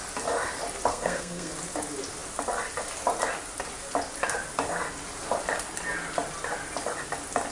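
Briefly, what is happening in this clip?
A wooden spatula stirs and scrapes chopped onions and dried red chillies around a kadai in repeated short strokes, over a faint sizzle of the oil frying them.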